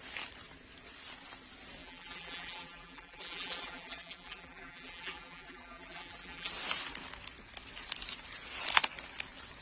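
Grass and dry cane leaves rustling and tearing in irregular crackles, loudest about eight and a half seconds in, over a steady high hiss.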